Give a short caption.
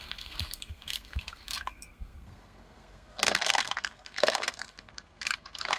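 Car tyre rolling over plastic bottles filled with water beads: the plastic crackles and crumples in two long runs.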